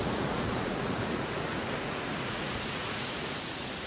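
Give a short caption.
Steady hiss of sea surf, fading slowly.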